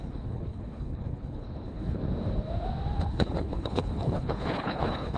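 Wind buffeting the camera microphone under an open parachute canopy, a steady low rush, with several sharp clicks or flaps from a little past the middle.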